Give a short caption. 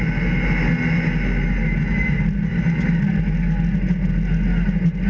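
Rally car engine heard from inside the cabin at speed, its revs rising and falling again and again as the driver works the throttle, over steady road noise.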